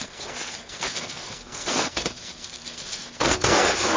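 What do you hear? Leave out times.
Snow crunching and crackling in rapid irregular bursts, with 7-week-old Siberian husky puppies growling and yipping as they wrestle and chase in it.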